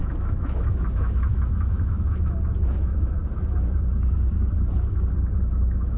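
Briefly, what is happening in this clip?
Steady low drone of a sportfishing boat's engine, running evenly, with a few faint clicks over it.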